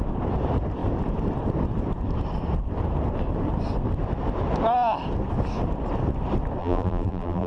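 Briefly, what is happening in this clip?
Wind buffeting a GoPro camera's microphone and a mountain bike's tyres rumbling along a rough dirt road, in a steady loud roar. Scattered short clicks and rattles from the bike run over it.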